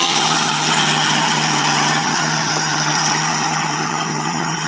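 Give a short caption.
Daewoo diesel railcar passing at speed.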